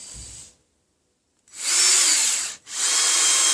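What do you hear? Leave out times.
Cordless drill-driver working into wooden roof battens: scattered clicks and short trigger bursts.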